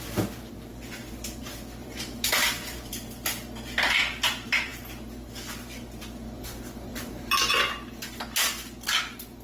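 Kitchenware being handled: scattered clinks and clatters of dishes and utensils, a few ringing briefly.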